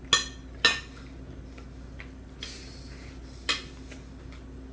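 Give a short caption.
Spoon knocking and scraping against a toddler's metal-rimmed suction bowl.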